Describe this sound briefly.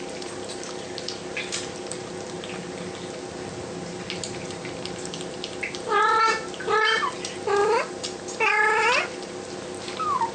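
Adult Bengal mother cat meowing loudly and insistently, in short calls.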